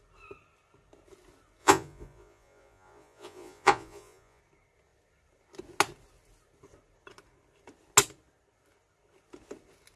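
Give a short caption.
Pliers pulling old nails from inside a leather shoe.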